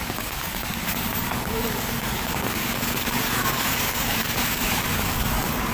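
Light drizzle: a steady hiss with scattered soft raindrop ticks, over a low background rumble.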